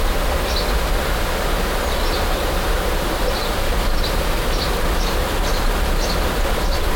stodby, morning time ambience
morning time ambience close the house area - sparrows hunting each other- crossing the air in high speed, wind movements, cicades, an owl in the distance the waves of the sea
international sound scapes - social ambiences and topographic field recordings
Dannemare, Denmark, September 2010